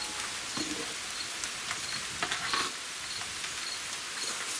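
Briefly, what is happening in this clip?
Steel lid of a Pit Barrel Cooker clanking as it is lifted off and set against the barrel.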